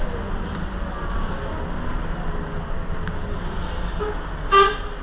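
Heuliez GX 327 city bus engine idling with a steady low rumble. A little under five seconds in, a single short horn toot.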